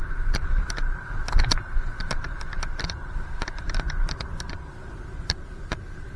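Bicycle riding: steady wind and road rumble with many irregular sharp clicks and rattles, a few to several a second.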